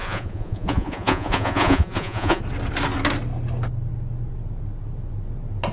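A quick, irregular run of sharp clicks and clacks lasting about three seconds, followed by a low steady hum and a single click near the end.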